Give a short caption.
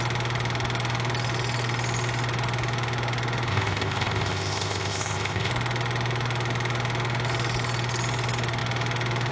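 8mm film projector running.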